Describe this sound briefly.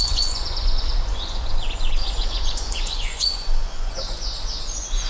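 Small birds chirping and singing outdoors.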